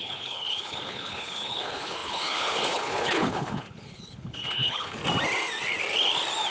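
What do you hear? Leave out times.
Electric motor whine of a 1/10 rally RC car driven hard on pavement.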